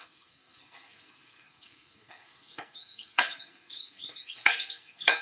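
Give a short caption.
Steady high-pitched insect buzzing.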